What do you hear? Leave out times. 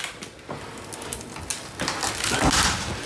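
Wooden door-frame studs (the jack and king studs) being knocked and pried off the header.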